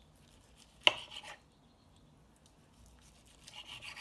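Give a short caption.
A kitchen knife slicing through a cooked chicken breast on a cutting board.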